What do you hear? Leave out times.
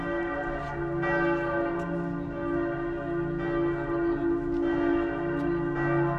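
Several church bells ringing together in a steady, continuous peal, strikes overlapping without a pause.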